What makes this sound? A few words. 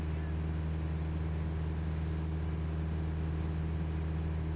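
airplane engine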